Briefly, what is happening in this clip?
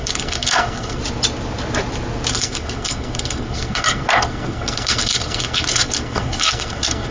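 Hockey card pack wrapper crinkling and cards being handled and slid against each other: a scattered run of short, dry crinkles and clicks.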